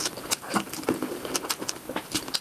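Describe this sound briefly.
Close-miked eating sounds sped up to triple speed: rapid wet chewing, lip smacking and mouth clicks as egg curry and rice are eaten by hand.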